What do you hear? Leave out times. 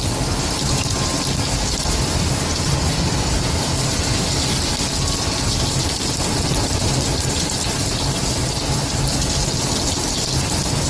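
Heavy thunderstorm downpour: a dense, steady patter of rain with no let-up.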